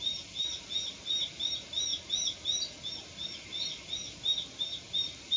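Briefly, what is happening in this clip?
Juvenile Japanese sparrowhawk (Accipiter gularis) calling.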